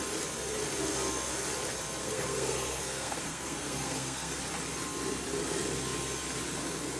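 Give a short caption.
Two sharp clicks.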